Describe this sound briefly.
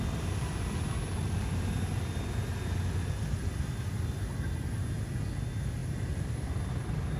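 Small remote-control helicopter (C186 Pro) flying, its motor and rotor giving a thin whine that shifts slightly in pitch with the throttle. Wind rumbles heavily on the microphone throughout.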